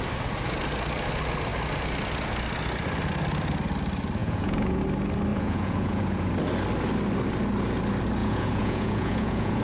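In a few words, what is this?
engine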